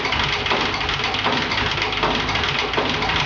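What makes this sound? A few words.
motorcycle engine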